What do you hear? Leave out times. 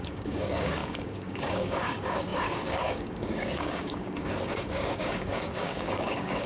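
Wooden spatula scraping and stirring semolina around a karahi of hot ghee: a run of irregular, repeated rasping scrapes over a light sizzle as the semolina roasts.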